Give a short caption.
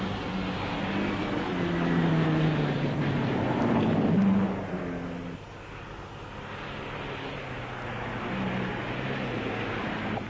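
Rally car engines running hard on a gravel stage.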